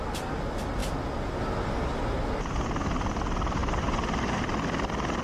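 Bell Boeing V-22 Osprey tiltrotor running, a steady rushing noise of rotors and turbine engines that grows a little louder and brighter about two seconds in.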